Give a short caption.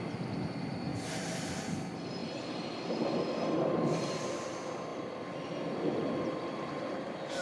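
Bombardier Talent 2 electric multiple unit (DB class 442) running into the platform and braking.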